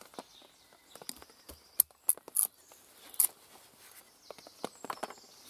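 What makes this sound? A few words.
wood splitting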